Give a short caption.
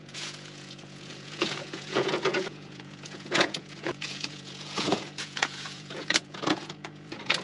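Plastic shopping bag rustling and cans and cartons knocking and clicking as groceries are packed into a small fridge.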